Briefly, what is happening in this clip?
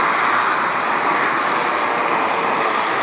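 Rolls-Royce Trent 900 jet engines of an Airbus A380 running as the airliner rolls slowly past, a steady roar with a faint wavering whine in it. Motorway traffic hum is mixed in.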